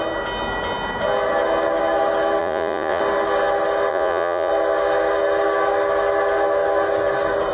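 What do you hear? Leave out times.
A CSX freight locomotive's multi-chime air horn blows four blasts, long, long, short, long, which is the grade-crossing signal.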